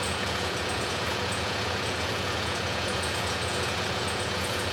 Soundscapes > Other
Hand-fed wood chipper idle and shutoff
A Bandit Intimidator 12XP hand-fed towable wood chipper idles in front of a residence in the Riverdale neighbourhood of Whitehorse, Yukon. When the chipper shuts off at around the 2:15 mark, the sound of a metal rake on a concrete sidewalk and asphalt road can be heard. Recorded on handheld Zoom H2n in stereo on August 26, 2025.
Bandit-intimidator-12XP, chipper, city, engine, field-recording, idle, idling, noise, rakes, raking, riverdale, shut-off, sidewalk, tree-pruning, whitehorse, wood-chipper, yukon